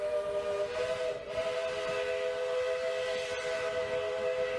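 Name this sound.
train whistle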